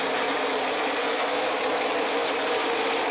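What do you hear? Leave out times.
Field of NASCAR Nationwide Series stock cars' V8 engines running together at pace-lap speed: a steady, dense drone.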